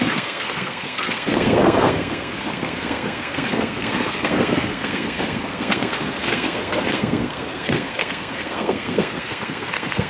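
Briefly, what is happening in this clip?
Wind buffeting the microphone over rushing shallow surf, with boxer dogs splashing as they run through the water.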